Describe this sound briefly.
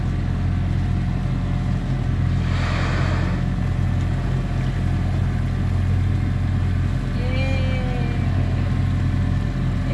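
Boat engine idling with a steady low hum.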